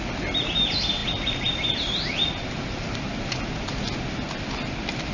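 Steady rush of heavy falling water, with a bird giving a quick run of high chirps from about a half to two seconds in.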